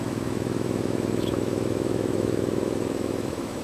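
A distant motor vehicle's engine running, a low buzzing hum that swells and then fades away before the end.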